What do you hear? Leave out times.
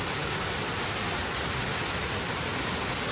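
Small waterfall cascading over rock ledges into a pool.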